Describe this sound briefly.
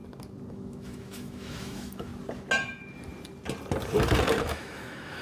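Metal parts being handled while a MIG welder's cables are connected.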